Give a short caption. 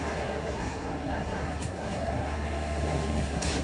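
Steady low mechanical hum.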